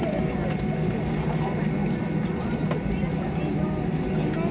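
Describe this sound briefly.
Steady low drone of an airliner cabin after landing, with indistinct passenger chatter and a few sharp clicks.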